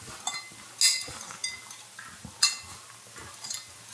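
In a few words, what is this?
footsteps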